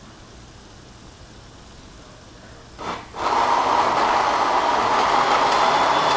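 Countertop blender running in a short pulse, blending an ice-cream-and-fruit milkshake: a brief blip about two and a half seconds in, then a loud steady run of about three seconds that cuts off abruptly.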